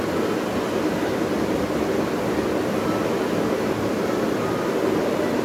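Steady rushing noise of blowing air from a room's cooling unit, running evenly with no rhythm or change.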